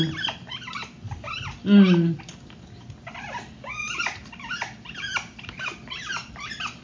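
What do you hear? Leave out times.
African grey parrot vocalizing.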